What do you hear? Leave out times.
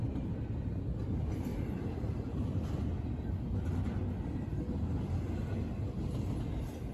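Double-stack intermodal freight train passing close by: a loud, steady rumble of steel wheels on rail, with scattered sharp clicks as the wheels cross rail joints.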